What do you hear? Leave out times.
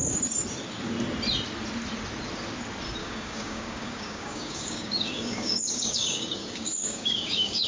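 Small garden birds chirping and calling: many short high chirps, scattered irregularly throughout, over a steady low background hum.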